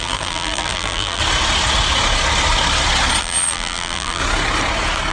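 Diesel engine of a Forest Service wildland fire engine driving past close by, running steadily with a low, even engine and road noise.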